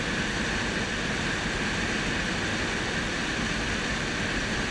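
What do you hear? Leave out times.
New Holland CR8070 combine harvester running steadily under load while harvesting corn, a continuous machine noise with no rhythm.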